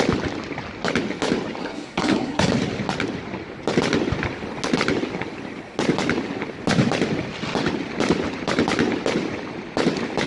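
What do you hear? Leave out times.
Aerial fireworks display: shells bursting one after another in a steady run of sharp bangs, with crackling in between.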